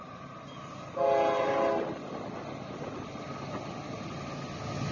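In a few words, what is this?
train horn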